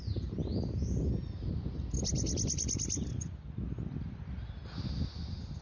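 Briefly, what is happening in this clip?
A caged bananaquit singing.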